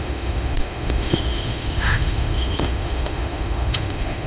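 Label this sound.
clicks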